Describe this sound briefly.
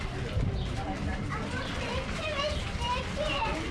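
Indistinct voices of passers-by, including children chattering, with no clear words, over a steady low rumble.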